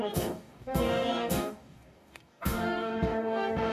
Площа Перемоги, Костянтинівка, Донецька область, Украина - Игра летнего духового оркестра
Звуки сквера и игра духового оркестра